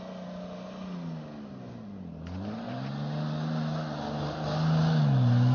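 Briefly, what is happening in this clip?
Jeep's engine revving up and down as it spins donuts on a sandy beach.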